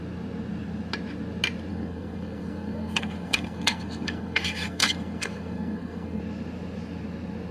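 Small metal knife parts clinking and tapping against each other and the tray as they are handled during reassembly of a folding knife: a dozen or so light separate clicks, most of them bunched between about three and five and a half seconds in, over a faint steady hum.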